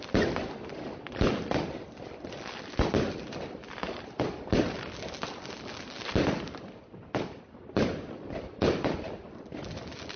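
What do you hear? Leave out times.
Small 'China Red' consumer firework cake firing shot after shot.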